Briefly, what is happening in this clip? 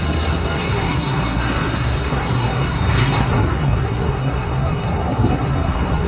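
TK Oildraulic hydraulic elevator car travelling, with a steady low hum throughout.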